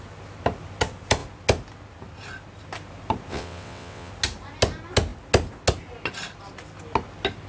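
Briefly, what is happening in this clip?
A Chinese cleaver chops a poached chicken into pieces on a thick round wooden chopping block.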